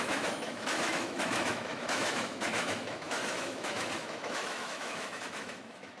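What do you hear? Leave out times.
Norfolk Southern freight train of double-stack container cars rolling past close by, the wheels clattering over the rail joints in quick clicks.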